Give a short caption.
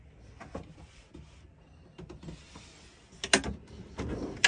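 Wooden cupboard door and drawer being opened by hand.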